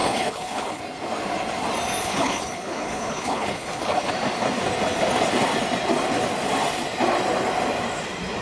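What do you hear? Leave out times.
Loaded container flat wagons of a freight train rolling past on a curve, with a running rumble and wheel clatter and a steady, continuous wheel squeal.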